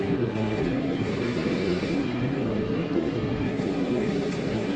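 A steady low drone runs evenly throughout, like distant traffic or an aircraft overhead.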